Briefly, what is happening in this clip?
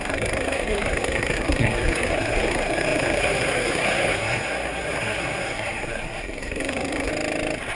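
Go-kart engine heard from on board the kart, revving up and dropping back again and again with the throttle. The loudness dips briefly a few times, and the pitch rises steadily through the later stretch.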